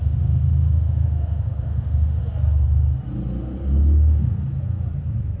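A low, uneven rumble that swells and fades, loudest about three and a half seconds in.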